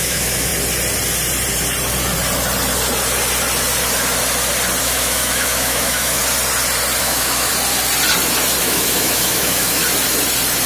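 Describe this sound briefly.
Old corn sheller running steadily.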